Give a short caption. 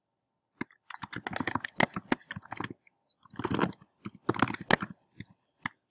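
Computer keyboard typing.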